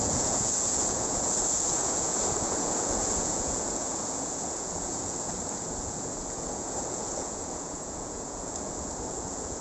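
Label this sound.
ocean waves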